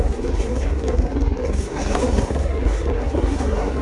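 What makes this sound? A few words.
forklift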